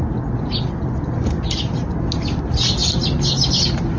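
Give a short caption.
Small songbirds at a ground feeding spot giving short, high chip calls, scattered through.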